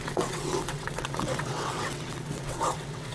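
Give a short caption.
Wooden spatula stirring thick spinach gravy with paneer in a frying pan: faint soft scrapes and wet clicks, a few slightly louder ones, over a steady low hum.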